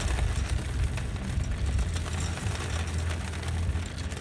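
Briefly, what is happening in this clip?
Motor of an automatic hopper feeder switching on and running steadily, a low hum with fine rattling as feed trickles out of the dispenser and patters into the metal trough below.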